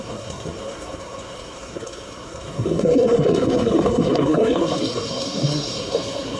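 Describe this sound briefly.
Scuba diver breathing through a regulator underwater.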